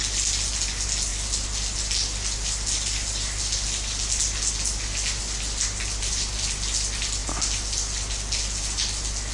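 Rain falling outside, heard through closed windows as an even hiss dotted with many small drop ticks, over a steady low hum.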